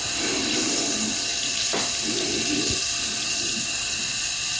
Sound effects > Natural elements and explosions
WATRFizz-Samsung Galaxy Smartphone, MCU Antacid, Tablet, Drop, Fizz Nicholas Judy TDC
An antacid tablet drop with a plop and fizzing.
antacid, drop, fizz, Phone-recording, plop, tablet